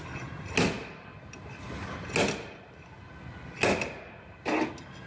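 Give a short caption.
Slide hammer pulling out a pushed-in quarter panel dog leg by a tab welded to its edge: a few light clicks.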